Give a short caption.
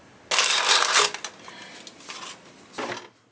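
Clicks, knocks and clatter of a black kitchen appliance's parts being handled and fitted together.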